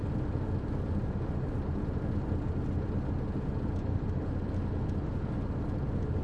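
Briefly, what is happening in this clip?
A 2001 MCI D4000 coach's Detroit Diesel Series 60 inline-six diesel running steadily, heard on board from the back of the bus. It makes a low drone whose pitch holds level throughout.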